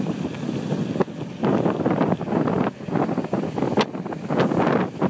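Wind buffeting the microphone of a phone carried on a fast downhill ride, coming in uneven gusts, with a couple of brief knocks.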